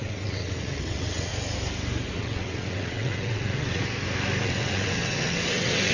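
A motor vehicle approaching and passing close by: a steady engine hum under a hiss of road noise that grows to its loudest near the end.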